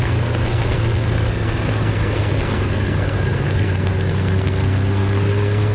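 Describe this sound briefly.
Sport motorcycle engine running under way, heard from the rider's seat with wind rushing past.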